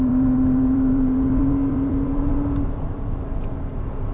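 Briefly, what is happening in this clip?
Porsche Cayman 987's mid-mounted flat-six engine heard from inside the cabin at track speed.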